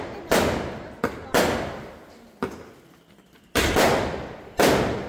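Diwali fireworks going off: about half a dozen loud, sharp bangs at irregular intervals with a few fainter pops between them, each bang trailing off in echo over about a second.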